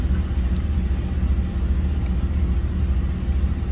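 Steady low rumble of an idling car engine, even and unchanging throughout.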